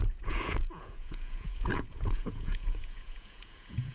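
Underwater sound picked up by a camera in its waterproof housing: water moving over the housing with irregular muffled knocks and bumps, loudest in the first two seconds and dying down towards the end.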